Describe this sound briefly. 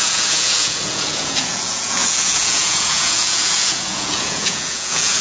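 Hot-water carpet extraction wand working the carpet. It makes a steady sucking hiss of water and air being pulled through the wand.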